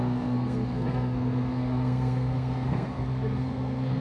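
Interior running sound of a JR Kyushu 811-series EMU motor car (Moha 811) cruising: a steady hum holding one pitch over the rumble of wheels on rail.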